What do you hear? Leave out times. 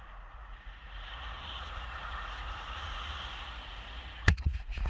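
Steady wind rushing over an action camera's microphone in paraglider flight.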